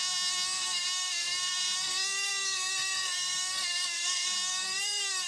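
Cox .010 Tee Dee, a tiny two-stroke glow engine, running at a high-pitched, slightly wavering buzz while being run in on a rich mixture. Near the end it surges up briefly, then winds down with a steeply falling pitch: it has run out of fuel and is stopping.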